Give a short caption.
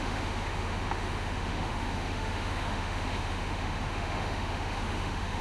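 Steady low rumble and hiss of wind and small waves breaking on a rocky shore, with no bird calls heard.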